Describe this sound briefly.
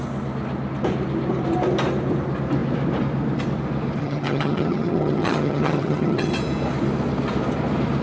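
A freight train of tank cars, worked by a CSX SW1001 switcher, rolling slowly over a street crossing.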